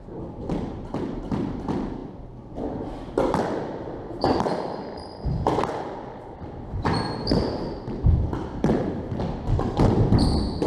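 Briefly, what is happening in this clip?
Squash rally.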